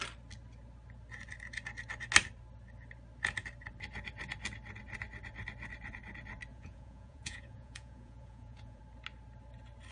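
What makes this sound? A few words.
brush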